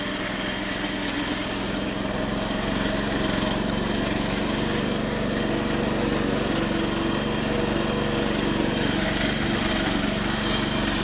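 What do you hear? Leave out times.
Mini-tractor's small engine running steadily as the tractor drives along.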